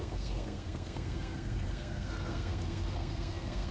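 Car in motion heard from inside the cabin: a steady low rumble of engine and road noise.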